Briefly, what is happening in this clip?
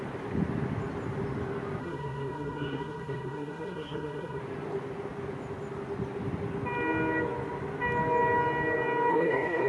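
Twin EMD WDG4 diesel freight locomotives running under power with a steady engine hum and rail noise.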